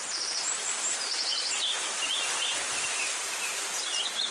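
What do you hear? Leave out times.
Outdoor nature ambience: small birds chirping and twittering in scattered bursts over a steady hiss.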